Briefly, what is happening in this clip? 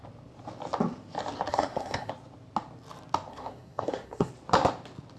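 Cardboard box and plastic packaging handled while a toy garbage truck is unboxed: rustling and crinkling with scattered clicks and knocks.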